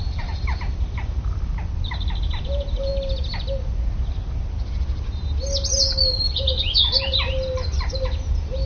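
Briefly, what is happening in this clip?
Birdsong ambience.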